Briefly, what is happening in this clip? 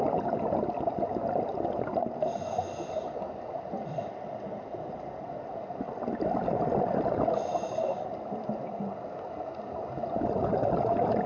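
Scuba diver's regulator breathing underwater.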